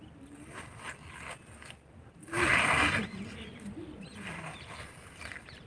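Metal scoop digging into ripe watermelon flesh: soft wet crunching strokes, with one louder juicy crunch a little before the middle.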